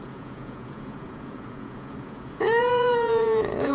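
A cat meowing once, a single drawn-out call of about a second near the end, over a faint steady hum.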